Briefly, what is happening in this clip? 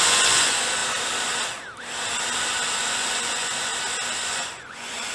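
Hand-held hair dryer blowing a steady rush of air with a faint whine.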